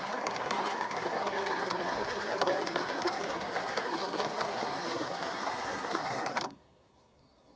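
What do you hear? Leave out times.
Model Class 37 train running along the model railway track: a steady rolling rattle of small wheels and motor.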